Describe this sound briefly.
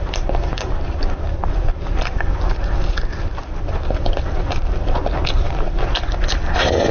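Close-miked chewing of a crisp choux pastry with caramel-coated hazelnuts: a run of irregular sharp crunches and mouth clicks.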